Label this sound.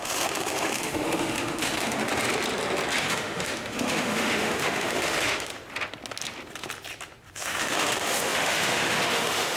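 masking paper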